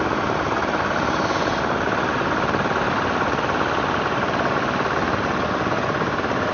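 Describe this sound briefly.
Engines of several wooden fishing boats running steadily with a rapid knocking chug as the boats motor in under way.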